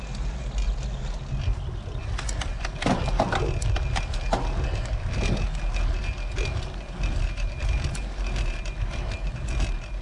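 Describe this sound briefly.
Wind buffeting the microphone of a camera on a moving bicycle: a steady, loud rumble with gusts, over tyre and road noise.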